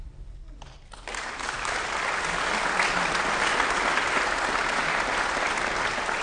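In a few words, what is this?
audience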